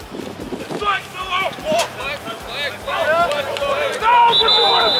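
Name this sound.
shouting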